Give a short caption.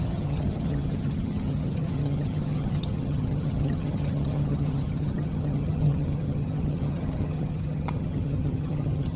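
Car driving in heavy rain: a steady low rumble of engine and road noise under a faint hiss.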